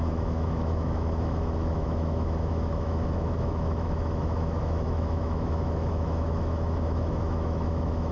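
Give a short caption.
Single-engine Cessna 172's piston engine and propeller running steadily in flight, a constant low drone with no change in pitch.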